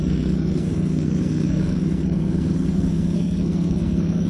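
Suzuki DR650 single-cylinder engine idling steadily close by, with an even pitch and no revving.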